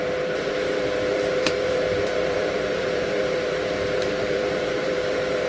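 Steady hum and hiss with one held tone, unchanging throughout, and a single faint tap about one and a half seconds in.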